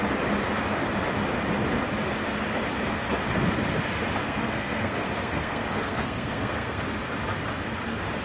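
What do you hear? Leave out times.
A works train of hopper wagons hauled by a yellow diesel locomotive, rolling along newly laid high-speed line track on a continuous load-test run. The steady rumble of wheels on rail fades as the train draws away.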